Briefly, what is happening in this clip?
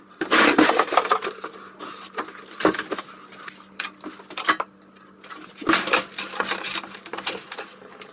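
Woodworking handling noises: wooden panels knocked, rubbed and slid into place, with scattered clicks and thumps.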